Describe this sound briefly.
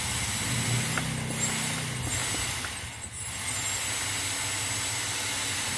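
Bare 2204 2300kv brushless outrunner motor with no propeller, driven by a 20A ESC, spinning up on the throttle during a bench test.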